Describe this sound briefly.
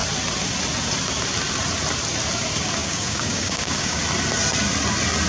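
Steady outdoor background noise.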